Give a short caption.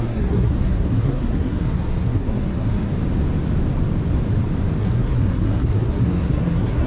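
Steady, deep rush of a waterfall and the churning whitewater in the pool below it.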